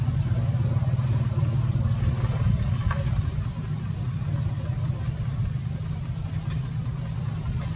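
An engine running steadily at idle: a low, even hum throughout.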